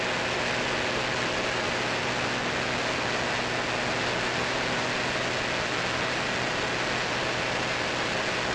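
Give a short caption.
Single-engine jump plane's piston engine and propeller droning steadily inside the cabin, with a low hum and a constant rush of air noise, very loud throughout.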